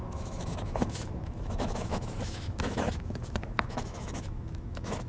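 Pen scratching on paper in quick, irregular drawing strokes, faint, with a few short sharp ticks.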